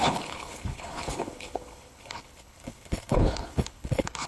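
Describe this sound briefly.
Rustling and handling noise as someone gets out of a car.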